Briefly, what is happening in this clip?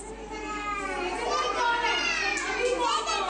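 A class of young children calling out together, many voices overlapping at once.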